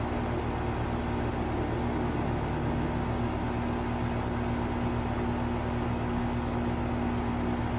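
Goodman GSZ14 heat pump outdoor unit running in defrost mode: a steady hum with a constant low tone.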